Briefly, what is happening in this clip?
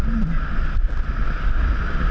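Wind rushing and buffeting over a camera microphone while skiing downhill, with the hiss of skis sliding on packed snow.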